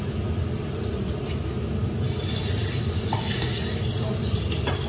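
Steady rushing kitchen noise with a low rumble, growing hissier about two seconds in, and a few light clinks of pots and utensils near the end.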